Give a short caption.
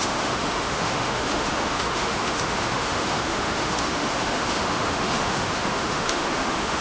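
Pouring rain, a steady even hiss with scattered sharp ticks of individual drops.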